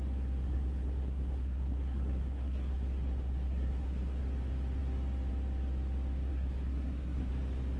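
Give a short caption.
Steady drone of a 1966 Mooney M20E's four-cylinder Lycoming IO-360 engine and propeller, heard from inside the cabin: a low constant hum that holds the same pitch and level throughout.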